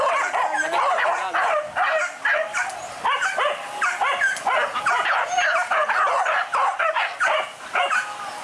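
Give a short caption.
A pack of hunting dogs yelping and barking without pause, many short high calls overlapping.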